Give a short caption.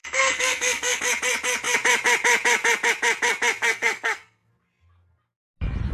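A run of animal calls, one after another.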